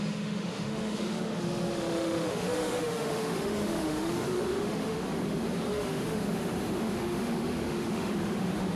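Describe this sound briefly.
A field of winged sprintcars with methanol-burning V8 engines running together, a continuous dense engine noise whose pitch rises and falls as the cars throttle on and off and pass by.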